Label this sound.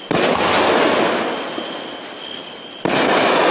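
fireworks cake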